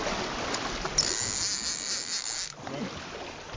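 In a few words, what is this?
fishing reel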